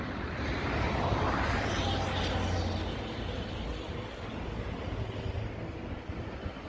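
Road traffic on a busy main road: a steady rumble of passing vehicles, with one vehicle going by loudest about two seconds in before the noise eases.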